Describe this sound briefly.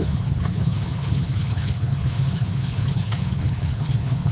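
Steady low rumble throughout.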